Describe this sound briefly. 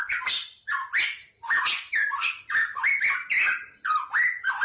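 A cucak emas Papua songbird singing a fast, continuous run of squeaky, chattering notes.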